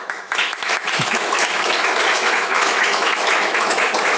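An audience applauding: the clapping breaks out suddenly and carries on at a steady level.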